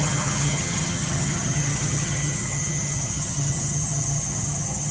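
Steady outdoor background noise: a constant low rumble with an even high-pitched hiss over it, and no distinct events.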